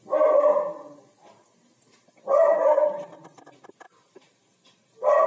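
A dog barking three times, each bark drawn out to about a second, roughly two and a half seconds apart. Faint crackling of frying oil runs between the barks.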